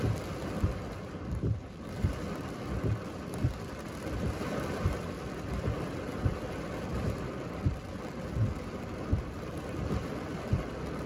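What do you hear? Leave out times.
Heavy rain on a car, heard from inside, as a steady hiss.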